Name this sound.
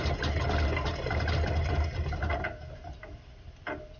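hamster wheel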